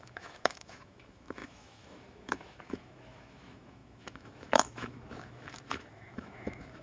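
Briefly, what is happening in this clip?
Slime being squeezed and pressed by hand, giving irregular sharp pops and crackles.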